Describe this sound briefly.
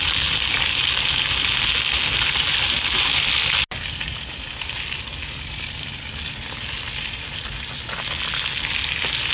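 Sliced onion and carrot frying in a frypan over a wood fire, a steady sizzle.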